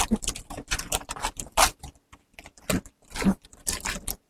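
Bouquet wrapping paper crinkling and rustling in short, irregular crackles as the wrapped bouquet is handled, dying away near the end.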